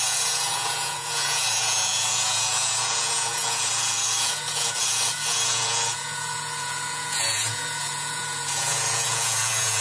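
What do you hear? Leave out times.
Wood lathe spinning a canary wood handle blank while a turning gouge cuts it, a steady motor hum under a hissing, scraping cut.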